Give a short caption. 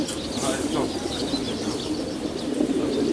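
Many racing pigeons cooing together in the crates of a pigeon transport truck, a steady dense murmur of coos, with small birds chirping over it.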